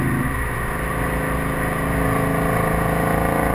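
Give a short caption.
Ford Mustang Mach 1's 4.6-litre V8 through SLP long-tube headers, a BBK catted H-pipe and an SLP Loudmouth II cat-back, heard right at the rear bumper.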